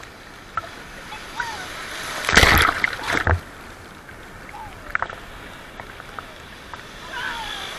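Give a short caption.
Water splashing and sloshing in irregular short bursts, about six in all.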